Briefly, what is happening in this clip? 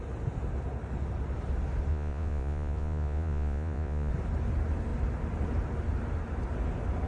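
Wind buffeting a phone's microphone: a steady rushing noise with a heavy low rumble.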